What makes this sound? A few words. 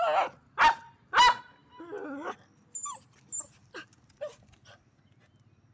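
dog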